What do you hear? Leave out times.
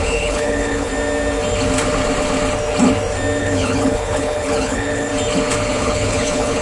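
Alfawise U10 3D printer running a print: its stepper motors whine in short tones that keep shifting pitch as the head moves, over a steady hum.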